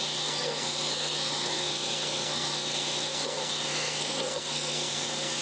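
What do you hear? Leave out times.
Pressure washer with an Ultimate Washer sandblasting attachment wet-blasting rusted cast iron: a steady hiss of the water-and-sand jet striking the metal.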